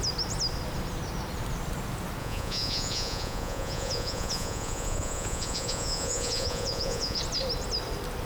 Soundscapes > Nature
20250312 Collserola Tortoraturca Mallblava Cueretablanca
CueretaBlanca, Mallblava, Collserola, TortoraTurca